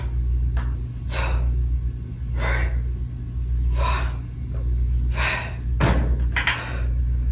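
A person breathing hard, with a loud breath about every second and a half, over a steady low hum.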